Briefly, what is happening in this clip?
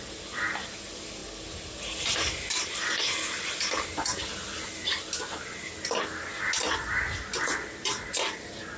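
Sliced onions sizzling in oil in an aluminium pressure cooker.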